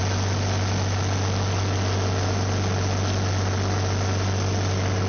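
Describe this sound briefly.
Tractor engine running steadily while pulling an orchard sprayer, a strong low hum with an even rushing noise over it.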